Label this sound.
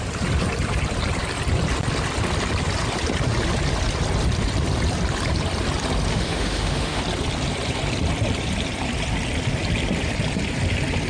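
stream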